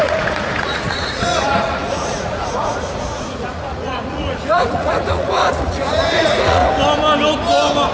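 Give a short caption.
A crowd of voices in an arena hall: several people talking and calling out over each other at once.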